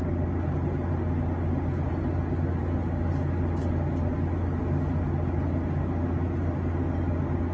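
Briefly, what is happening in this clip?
Steady cabin noise of a Boeing 737-800 in flight, heard from a window seat: a low, even rumble of airflow and its CFM56-7B engines.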